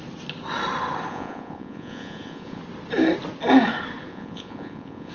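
A woman's breathing and short vocal noises: a long breath out about half a second in, then two short voiced sounds a little after two and a half seconds in, the second one the loudest.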